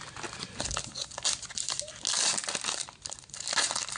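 Foil trading-card pack wrapper being crinkled and torn open by hand: a run of sharp crackles and rips, the loudest about one and a half seconds in, for a moment after two seconds, and again near the end.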